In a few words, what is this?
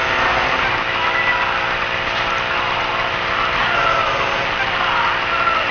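hum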